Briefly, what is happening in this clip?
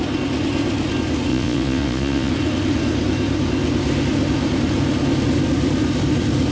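Norfolk Southern freight train approaching and passing.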